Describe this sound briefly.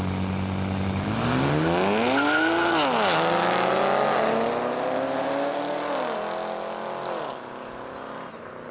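A Chevrolet Camaro and a BMW 1 Series coupe launching from a standing start in a street drag race.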